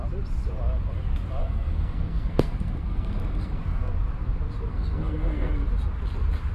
essen, city park, boule player
In the evening a group of men playing boule on the foot path.
The sound of the players comments, the clicking metall balls, a jogger passing by and some pigeon calls.
Projekt - Klangpromenade Essen - topographic field recordings and social ambiences
Essen, Germany, 9 June, ~23:00